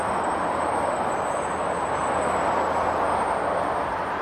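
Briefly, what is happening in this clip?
Boeing 737-800 jet engines (CFM56-7B turbofans) running on the airfield: a loud, steady jet noise.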